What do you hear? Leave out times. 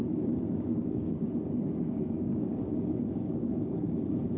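Boeing 737-400's CFM56-3 turbofan engines at takeoff thrust, heard from inside the cabin: a steady, loud low roar as the jet lifts off the runway and climbs out.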